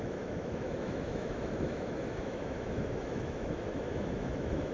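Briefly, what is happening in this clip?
Rushing whitewater of a fast, rocky river rapid with wind buffeting the microphone, a loud, steady noise.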